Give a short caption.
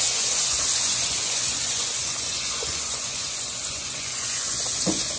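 Skin-on green banana slices sizzling in hot oil and turmeric in a pot, a steady hiss that is loudest just as they go in.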